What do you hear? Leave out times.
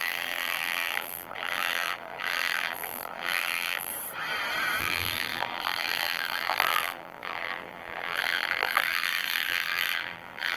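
Losi Micro 4x4 Trekker micro RC truck's electric motor and geared drivetrain whining in repeated stop-start bursts as the throttle is worked on and off, the pitch wavering up and down.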